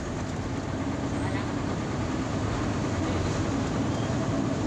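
Truck engine and cab noise heard from inside the cab while it drives slowly: a steady low drone that grows slightly louder.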